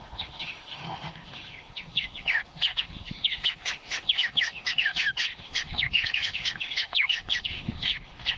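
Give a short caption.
Purple martins chattering inside a nesting gourd: a dense, rapid run of short chirps and squawks.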